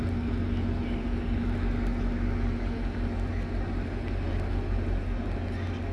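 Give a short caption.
Distant NJ Transit GP40PH-2 diesel locomotive running as it pushes a disabled train away.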